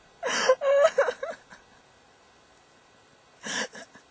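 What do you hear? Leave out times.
A girl whimpering and sobbing.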